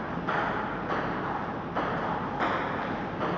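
Table-tennis rally: the celluloid ball knocks off the paddles and table in a steady back-and-forth, about one knock every three-quarters of a second, over a steady background hiss.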